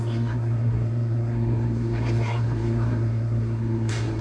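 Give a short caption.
A car driving through city traffic, heard from inside the cabin.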